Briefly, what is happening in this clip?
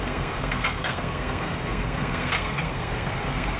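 Fat sizzling in an iron frying pan on a gas burner.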